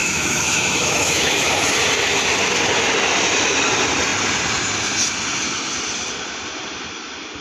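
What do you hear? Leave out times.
Diesel express railcar train passing at speed.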